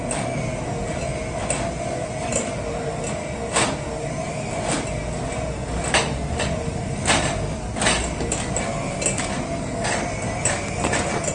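Electric hand mixer running with a steady whine while mixing cake batter. Its beaters knock sharply against the glass bowl every second or so.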